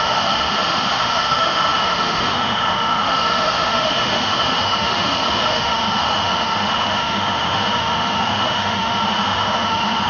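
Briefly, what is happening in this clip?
JZ-11.1 automatic double-sided lock shell drilling machine running: its two electric spindle motors hum steadily while the drills cut into the metal lock shell from both sides.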